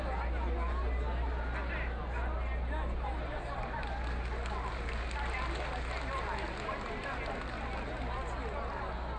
Zhongshan S. Rd., Taipei City - Protest
Sunflower Movement, More than fifty thousand people attended, All the streets are packed with people nearby
Taipei City, Taiwan, 30 March 2014